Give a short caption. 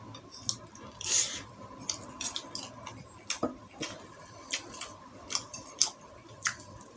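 Metal spoon and fork tapping and scraping on a plate of food in short, irregular clicks.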